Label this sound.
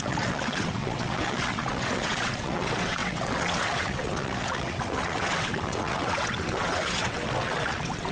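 footsteps in water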